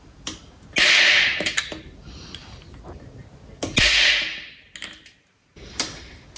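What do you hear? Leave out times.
Glue-tab dent puller on a steel motorcycle fuel tank.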